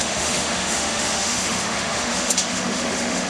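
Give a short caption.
Shaking table (gravity concentrator) running: the head mechanism drives the deck back and forth in a steady, rapid, even rhythm with a clattering mechanical sound.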